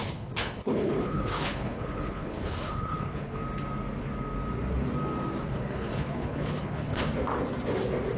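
Gas forge lighting with a sudden whump about half a second in, then its burner running with a steady low noise. A single-tone beep repeats about twice a second for several seconds, and there is a knock near the end.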